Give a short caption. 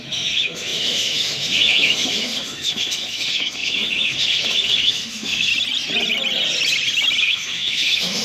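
A nest box full of young budgerigars chattering and chirping without a break: a dense, high-pitched twittering of many birds at once.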